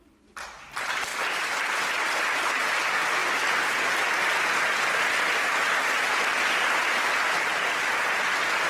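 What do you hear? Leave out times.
Large audience applauding.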